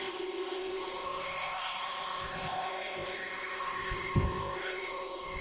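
Radio-controlled model airplane flying overhead, its motor and propeller giving a steady whine, with wind buffeting the microphone.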